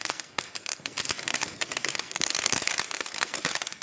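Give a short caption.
Several ground fountain fireworks burning at once with a loud, dense, continuous crackle and hiss.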